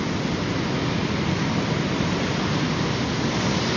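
Steady rush of ocean surf breaking on a sandy beach, with a low wind rumble on the microphone.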